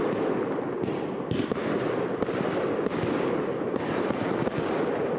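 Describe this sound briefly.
Firework cakes (multi-shot batteries) firing in a continuous barrage: a dense, unbroken stream of rapid bangs and crackling.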